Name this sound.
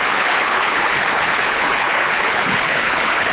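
applause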